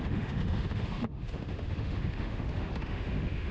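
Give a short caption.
Wind buffeting the microphone of a camera riding along on a fat-tire mountain bike.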